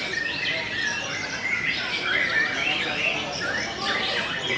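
Many caged white-rumped shamas (murai batu) singing at once: a dense chorus of overlapping rapid whistled phrases, with crowd voices underneath.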